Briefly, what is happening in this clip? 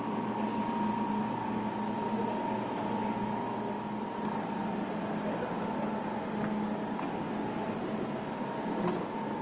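Steady hum of a standing Eurostar high-speed train's onboard equipment, holding a constant low tone and a higher whine, over the general noise of a busy station platform.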